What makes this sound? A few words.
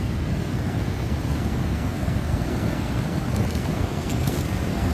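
wind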